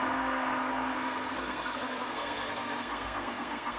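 Electric stick blender running steadily in its beaker, blending a fruit smoothie.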